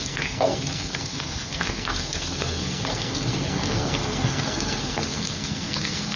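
Chicken pieces shallow-frying in hot oil in a pan: a faint, steady sizzle with scattered small pops and crackles.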